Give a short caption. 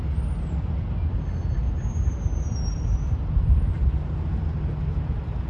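Outdoor ambience.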